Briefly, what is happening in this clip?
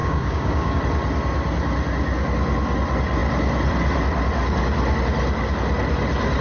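Canadian Pacific GE diesel freight locomotives running as they roll slowly past close by, with a loud, steady low engine rumble.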